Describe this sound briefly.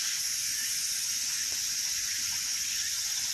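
Steady high-pitched outdoor background hiss.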